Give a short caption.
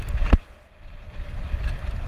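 Wind rushing over a chest-mounted GoPro's microphone and the tyres of a Norco Shore 2 mountain bike rolling fast over a dirt trail: a steady low rumble and hiss with scattered sharp knocks.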